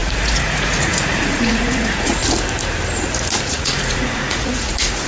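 Hands patting and smoothing a mound of wet soil: soft squishing with a few sharp pats, the loudest near the end.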